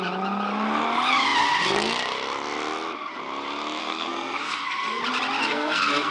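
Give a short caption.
A car spinning donuts: its engine revs up and falls back over and over while the tires squeal without a break.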